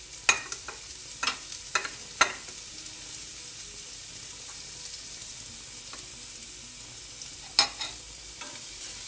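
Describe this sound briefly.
Chopped garlic sizzling steadily in hot frying oil.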